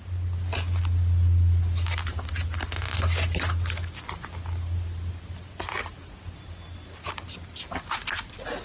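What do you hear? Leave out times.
Glossy pages of an album photobook being turned by hand.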